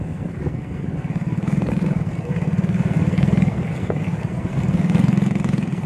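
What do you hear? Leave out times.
Small motorcycle engine running steadily while riding in slow traffic.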